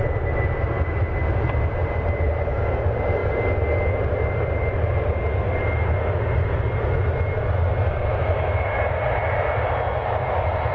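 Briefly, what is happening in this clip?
Boeing 737-800's CFM56-7B turbofan engines at takeoff thrust: a steady low rumble under a high fan whine as the airliner rolls down the runway and climbs away.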